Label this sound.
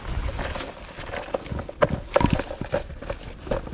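splash and rustling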